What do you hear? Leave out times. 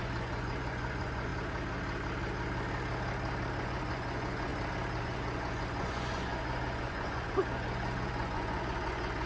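Tractor engine idling steadily at an even speed.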